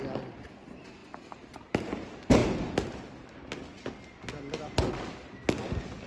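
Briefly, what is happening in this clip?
Diwali firecrackers going off, with about half a dozen sharp bangs at uneven intervals.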